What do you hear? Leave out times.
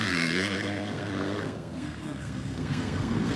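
Motocross dirt bike engines revving hard, the pitch rising and falling again and again.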